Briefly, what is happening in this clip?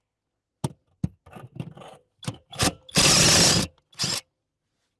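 Tool work on a vehicle's front axle.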